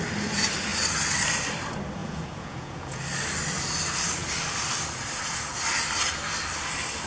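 A cardboard toilet-paper-roll ring pushing a plastic bottle cap across a sheet of paper: a dry rubbing scrape in long strokes, with a short lull about two seconds in.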